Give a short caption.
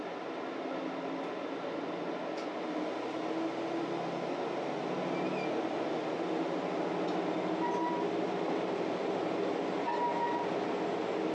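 Diesel railcar heard from inside, pulling away from a station.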